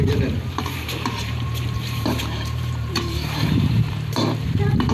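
Hands mixing spinach leaves into dry gram flour in a brass bowl: a dry, crumbly rustle with scattered light clicks.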